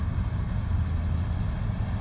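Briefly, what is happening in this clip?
Claas Senator combine harvester running as it cuts wheat at a distance: a steady low engine drone with the even hum of the threshing machinery over it.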